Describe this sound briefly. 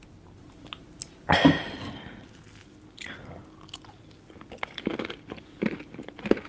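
Close-miked eating of chocolate cake studded with M&M's: irregular crunching and wet chewing as the candy shells break.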